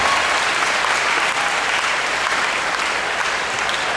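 Audience applauding steadily, with many hands clapping at once.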